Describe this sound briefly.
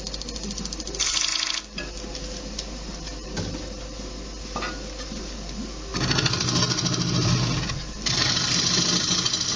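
Wood lathe spinning a wet cherry bowl blank while a gouge cuts into its face.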